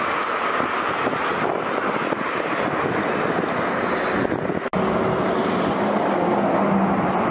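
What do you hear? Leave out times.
Steady road noise of a car driving at speed: tyre roar on asphalt mixed with wind rush.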